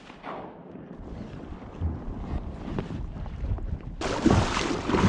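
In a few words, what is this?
shotgun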